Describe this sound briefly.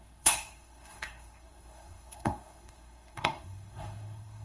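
Five sharp clinks and knocks of a spoon and bowl against a stainless steel pot, the first the loudest.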